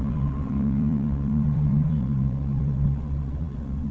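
A low, steady hum over a faint rumble; the hum fades out near the end.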